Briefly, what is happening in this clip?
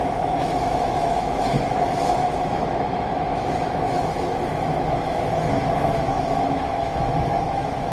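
A Kawasaki–CRRC Qingdao Sifang C151A MRT train running at speed, heard from inside the carriage: a steady rumble of wheels on rail with a constant whine.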